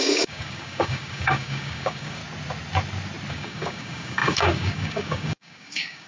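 PVC pipe sections of a towfish body being handled and turned: scattered light knocks and rubbing over a low steady hum. The hum stops abruptly about five and a half seconds in.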